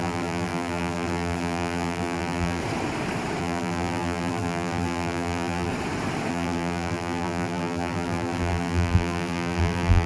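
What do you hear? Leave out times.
Small mountain stream rushing steadily over rocks and a little cascade.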